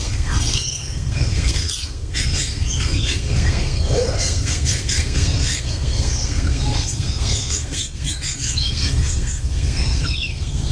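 Wild parrots chattering and screeching in high, busy calls, over a steady low rumble, with a few small clicks of handling.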